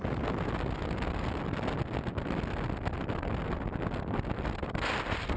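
Wind buffeting the camera's microphone: a steady, loud, uneven rushing noise that turns hissier near the end.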